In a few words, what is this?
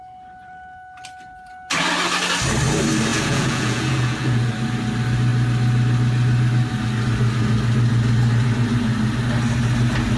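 car engine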